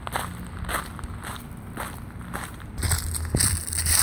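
Footsteps walking on a paved trail covered with dry fallen leaves, crunching about twice a second, with a louder steady rustle of leaves near the end.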